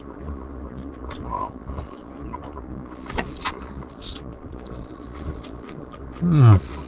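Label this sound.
voice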